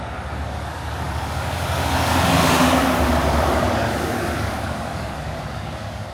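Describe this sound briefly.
Heavy trucks passing on a highway, one after another.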